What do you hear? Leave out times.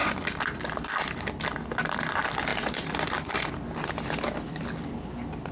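Foil wrapper of a Pokémon trading card booster pack crinkling and tearing as it is ripped open.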